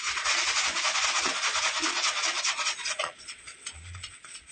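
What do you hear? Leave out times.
Shaving brush swirled against shaving soap to build up lather.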